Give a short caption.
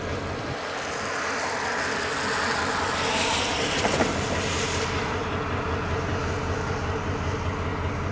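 Diesel switching locomotive's engine running with a steady, rhythmic beat, growing louder as the locomotive comes slowly closer. After a sudden break it runs on close by.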